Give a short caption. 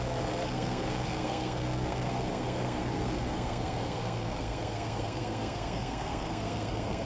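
Steady engine and propeller drone of a single-engine high-wing light aircraft in flight, heard loud inside the cabin, with a low hum under a rushing noise.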